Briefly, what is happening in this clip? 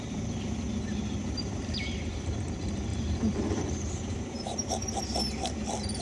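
A small boat's outboard motor running steadily at low speed with a constant low hum, under a thin steady high-pitched drone.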